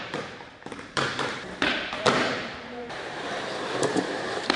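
Skateboard being ridden and landed on a concrete floor: about six sharp clacks and thuds of the board hitting down, with the wheels rolling in between. The board is a prototype deck built without maple, whose landings sound like a thud.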